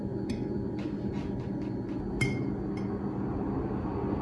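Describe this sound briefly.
Metal spoon clinking and tapping against a ceramic ramekin as minced garlic is scraped in and stirred into melted butter.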